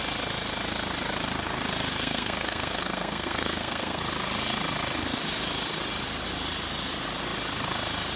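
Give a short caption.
Eurocopter EC135 helicopter idling on the ground before lift-off, its twin turbines whining steadily under the main rotor's wash.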